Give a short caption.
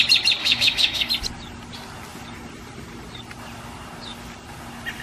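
American robin calling.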